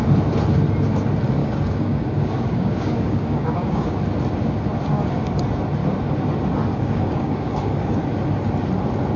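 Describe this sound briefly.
Inside a Class 43 HST (InterCity 125) passenger coach as the train pulls away: a steady low rumble of wheels on rail, growing a little louder as it gathers speed, with a few sharp clicks over rail joints.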